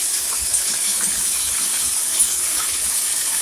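Catfish pieces deep-frying in hot oil in a small pot: a steady high sizzle with scattered small pops and crackles.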